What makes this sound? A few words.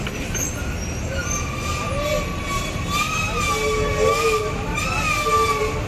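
traffic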